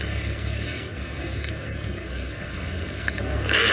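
A few short, high insect chirps about a second apart over a low, steady rumble, with a short hiss near the end.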